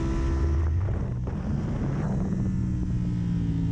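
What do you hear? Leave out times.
Motorcycle engine at speed, its pitch climbing repeatedly under acceleration and dropping sharply at gear changes and braking, heard from a camera mounted on the bike, with wind rushing over the microphone.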